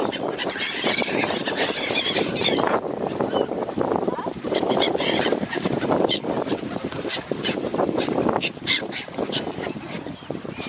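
A crowded mixed flock of mallards, coots and gulls calling: a continuous dense chatter of duck quacking, with a few short, high gull cries.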